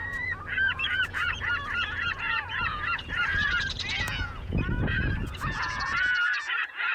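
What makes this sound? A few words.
goose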